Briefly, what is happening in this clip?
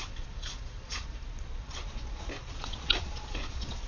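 Close-up biting and chewing of a raw sawi (mustard green) leaf.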